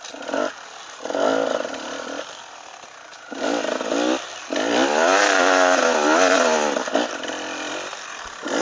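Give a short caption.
Enduro motorcycle engine revving up and down in bursts as it is ridden over rough trail.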